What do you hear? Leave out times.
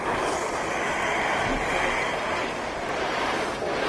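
Steady outdoor ambience on a ski race course: an even rushing noise, like wind on the microphone, with no distinct events.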